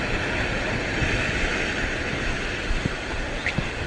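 Steady rushing noise of sea surf breaking on a rocky shore.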